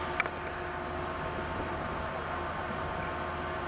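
Steady mechanical drone of a ship's engines and machinery, with a few steady humming tones over the noise. Two short sharp knocks come within the first half second.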